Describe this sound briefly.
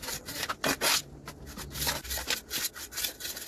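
Metal trowel and scoop scraping, tapping and packing cement mortar into a plastic basin, in many short sharp scrapes and taps.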